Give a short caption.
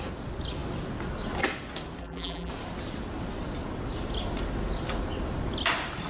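A lull with the chainsaw off.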